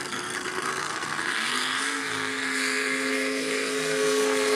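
Lifted mud truck's engine revving hard as it launches through the mud pit. The pitch climbs about one and a half seconds in, then holds steady at high revs.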